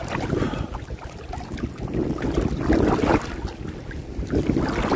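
Wind rumbling across the microphone, with water sloshing in uneven surges as someone wades through shallow water pushing a wire crab scoop.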